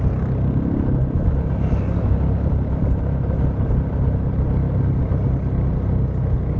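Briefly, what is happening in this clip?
Onboard sound of a Crossfire Korak 125cc motorcycle's single-cylinder engine running as the bike rides slowly through a street.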